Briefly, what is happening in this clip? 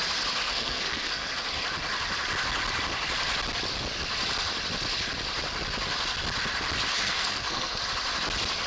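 A heritage train running at speed, heard from an open carriage window: steady running noise from the wheels and the locomotive ahead, mixed with wind buffeting the microphone.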